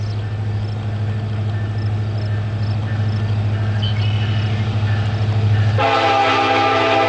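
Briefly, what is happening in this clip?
Union Pacific diesel locomotive approaching.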